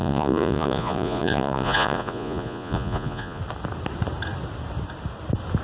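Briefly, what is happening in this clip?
Cardboard box with a clear plastic window being handled and moved.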